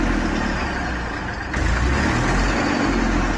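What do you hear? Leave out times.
Massey Ferguson 241 DI tractor's Simpsons three-cylinder diesel engine running just after a cold start.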